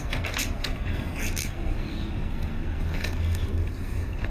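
A quick run of short, sharp clicks in the first second or so, a couple more a moment later, then a few fainter ones, over a steady low hum.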